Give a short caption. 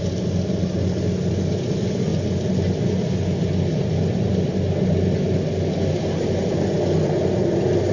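Crawler rice combine harvester running steadily as it cuts standing rice, a continuous low engine hum.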